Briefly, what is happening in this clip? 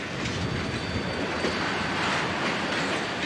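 Freight train cars rolling steadily past at close range, their wheels clicking over the rail joints. Now and then the wheels give a thin, high squeal.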